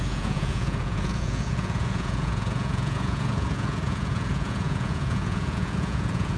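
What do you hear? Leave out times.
Motor-driven stainless-steel sugarcane juicer running steadily as whole cane stalks are fed into it and crushed.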